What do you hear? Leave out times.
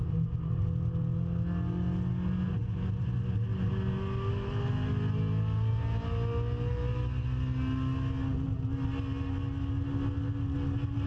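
2009 Honda Civic Si's cammed K20 2.0-litre four-cylinder at full throttle on track, heard from inside the stripped cabin.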